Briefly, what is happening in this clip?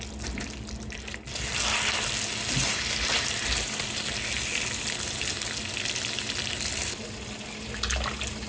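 Braised daikon, carrot and ground pork simmering in a frying pan with a steady sizzling bubble as cornstarch slurry is stirred in to thicken the sauce.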